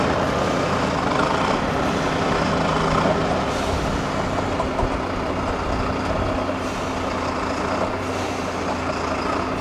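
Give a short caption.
Diesel engine of a MAN 6x6 trial truck running steadily under load as the truck crawls through a deep trench.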